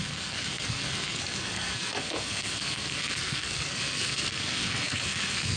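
Chopped vegetables sizzling steadily in a cast-iron skillet over a wood fire, with a few sharp crackles about two seconds in.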